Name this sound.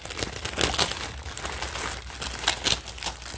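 plastic bag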